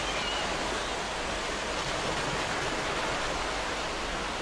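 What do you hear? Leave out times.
Steady outdoor city ambience: an even wash of distant noise.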